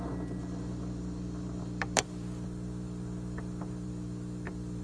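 Steady mains hum from an amplifier left on once the electric guitar stops, with one sharp click about two seconds in and a few faint ticks after it.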